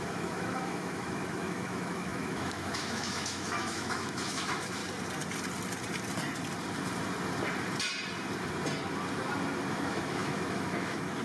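Steady hiss and hum of a large gas stove burner under a pot of boiling vegetable water. Dry basmati rice pours into the water partway through.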